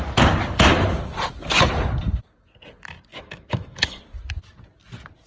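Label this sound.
metal roof panel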